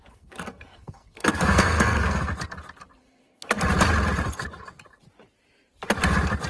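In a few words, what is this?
snowmobile engine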